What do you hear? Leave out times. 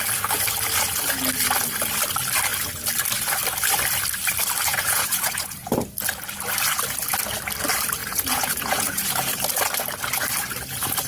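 Pig offal being washed by hand in water with lime.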